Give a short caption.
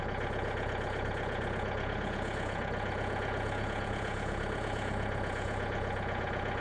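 Mahindra compact diesel tractor engine running as its front-loader pallet forks push a heavy maple log up wooden ramps onto a sawmill. The engine note stays steady.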